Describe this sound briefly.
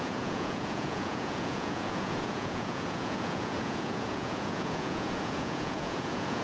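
Rhine Falls, a large river waterfall: whitewater rushing and churning over rocks in a steady, unbroken roar.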